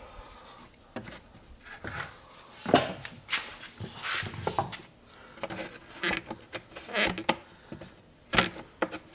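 A knife blade scraping hardened Gorilla glue off the edge of a pressed-wood drawer panel, in short irregular strokes with a few sharper scrapes and knocks.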